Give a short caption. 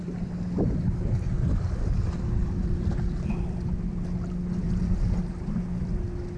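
Steady hum from a small motor on a bass boat, with wind buffeting the microphone and a few light knocks from handling.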